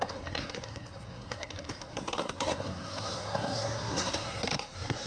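Skateboard sounds on concrete: scattered sharp clicks and knocks, with a rolling rush of wheels on concrete about three seconds in.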